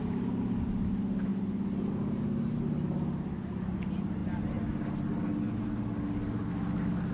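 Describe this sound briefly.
Seaside ambience: wind buffeting the microphone, small waves washing against rocks, and distant beachgoers' voices.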